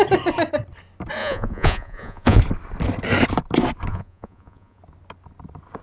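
A girl's high-pitched laughter in quick pulses, then rustling, bumps and one sharp knock about two and a half seconds in as the laptop webcam is handled, fading to a few faint clicks.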